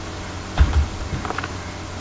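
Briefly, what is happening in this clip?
Scattered, irregular clicks from a computer mouse and keyboard, about eight in all, over a low steady hum.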